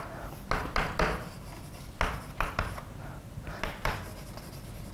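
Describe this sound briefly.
Chalk writing on a blackboard: irregular clusters of short taps and scratches as letters are written, with brief pauses between words.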